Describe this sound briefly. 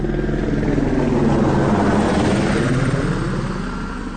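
An aircraft flying past.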